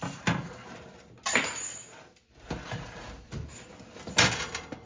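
Irregular knocks and clatters of things being handled in a kitchen: a string of light impacts, with two louder ones about one and four seconds in.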